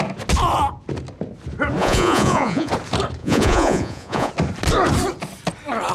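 Fight sound: a string of heavy thuds and knocks as blows land with a hard-shell briefcase and bodies hit the walls, mixed with short grunts and groans from the fighters.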